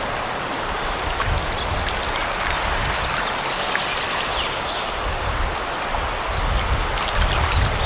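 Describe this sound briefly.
Small wind-driven waves lapping at the edge of a lake, a soft continuous splashing and gurgling.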